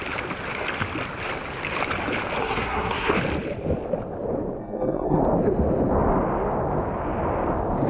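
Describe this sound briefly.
Ocean water sloshing and splashing around a surfer on a longboard.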